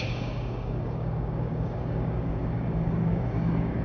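A single sharp tennis-ball impact just after the start, ending a rally, followed by a steady low background rumble with a faint hum.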